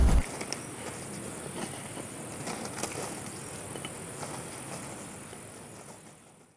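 A short burst of loud noise that cuts off abruptly under half a second in, then near silence with a couple of faint clicks, fading out to complete silence.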